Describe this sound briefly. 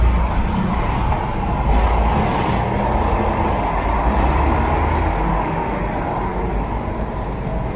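Road traffic on a city street.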